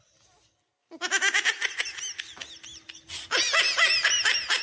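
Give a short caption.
High-pitched laughter in rapid giggling pulses. It comes in two bouts.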